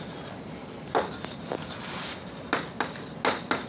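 Chalk writing on a blackboard: a run of sharp, irregular taps as the chalk strikes the board, with short faint scratching strokes between them.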